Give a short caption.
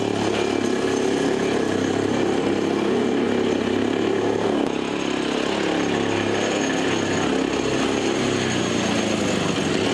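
Pull-start two-stroke engine, originally from a concrete saw and now fed by a 22 mm Mikuni carburetor, running on a vintage minibike being ridden. Its pitch rises and falls with the throttle.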